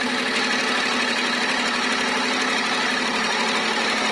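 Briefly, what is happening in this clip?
Turning gouge cutting the outside of a large vase blank spinning on a wood lathe: a steady rush of shearing wood over the hum of the lathe.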